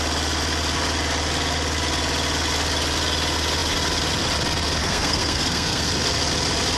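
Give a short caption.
The tractor engine of a beach train running steadily as the carriages roll over sand.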